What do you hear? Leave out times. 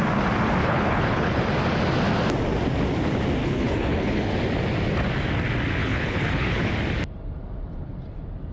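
Steady, loud rushing noise of a car travelling on the road, tyre and wind noise heaviest in the low end.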